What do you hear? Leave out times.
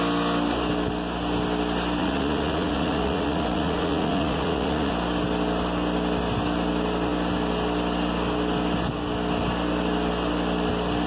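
Electric bench buffer running with a steady motor hum while an engine valve, spun in a cordless drill, is polished against its abrasive wheel.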